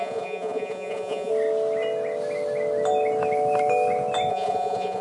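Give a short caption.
Wind chimes ringing.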